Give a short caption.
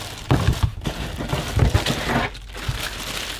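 Plastic packaging bags crinkling and rustling as wrapped parts are pulled out of a cardboard box.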